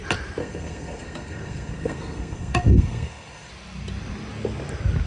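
Three sharp cracks about two and a half seconds apart, typical of a badminton racket striking a shuttlecock, over a steady low rumble.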